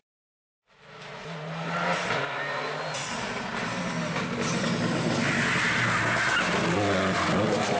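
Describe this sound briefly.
Rally cars driven hard on a tarmac stage: engine revs climbing and dropping again and again through the gears.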